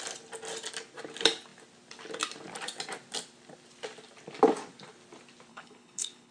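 Sipping through a straw from a paper fast-food cup, with small clicks and rustles from the cup and lid. The cup is set down on the table with a knock about four and a half seconds in.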